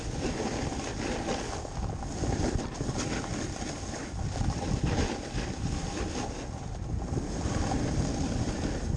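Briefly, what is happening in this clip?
Snowboard sliding and carving down packed snow.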